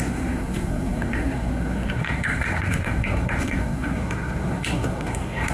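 Someone eating seafood boil in butter sauce: a run of quick wet clicks and smacks, thickest between about one and a half and three and a half seconds in, with a short rising-then-falling squeak near the end.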